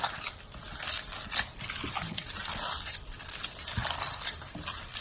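A gloved hand kneading a wet mixture of raw minced chicken, chopped onion, herbs and spices in a glass bowl: faint, irregular squishing with soft clicks.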